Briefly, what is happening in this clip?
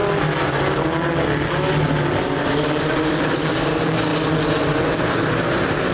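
A pack of U-car class dirt-track race cars running laps, several engines rising and falling in pitch as they go round the oval.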